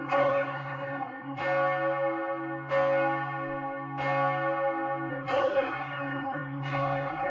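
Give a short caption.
Several large bronze church bells of the tower of St. Johannes in Stift Haug ringing together.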